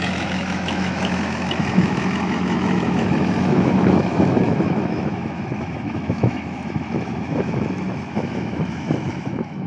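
Powertrac Euro 55 tractor's diesel engine running steadily while it pulls a rotary tiller. Near the end the sound turns rougher, with scattered sharp clicks.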